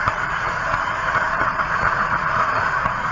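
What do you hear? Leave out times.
Running noise of a Märklin H0 model train carrying the camera: a steady whir from the motor and the wheels on the track, with a few light clicks.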